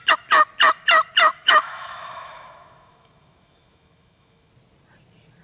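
Wild turkey gobbler gobbling once at close range: a loud, rapid rattling run of about seven notes lasting under two seconds, then echoing through the woods as it fades.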